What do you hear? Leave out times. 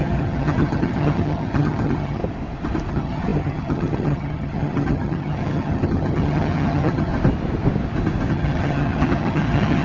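Freight train tank cars rolling past: a steady rumble of steel wheels on the rails.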